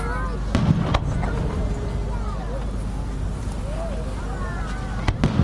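Aerial fireworks shells bursting: a few sharp, loud reports about a second in, and another close pair near the end, each with a short echo.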